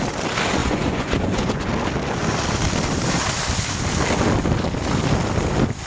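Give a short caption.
Wind rushing over the microphone of a skier moving downhill, with skis hissing and scraping over packed snow. The noise is loud and steady, swelling and easing in strength.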